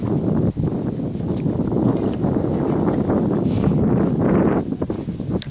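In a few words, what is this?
wind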